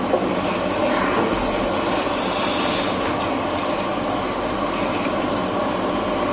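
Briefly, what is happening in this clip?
Camera shutters clicking in a few scattered bursts over a steady hall hum as a new phone is held up for photographs.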